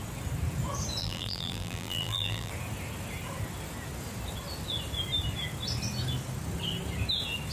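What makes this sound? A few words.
bird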